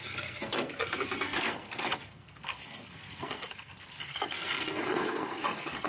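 Ratchet clicking and irregular metal clanks from a rigging truss tower being raised with its hoist.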